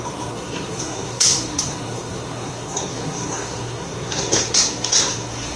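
A few short, sharp clicks and knocks of a plastic juice container and a bottle being handled at a kitchen counter, the loudest about a second in and a quick cluster of three or four near the end, over a steady low hum.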